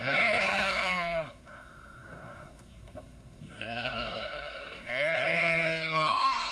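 Voices held in long, wavering calls, several in a row with short breaks between them.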